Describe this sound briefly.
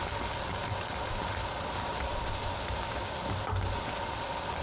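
Shiitake mushroom and egg soup at a hard boil in a pan, bubbling and sizzling steadily with small pops, while a metal spoon stirs through it.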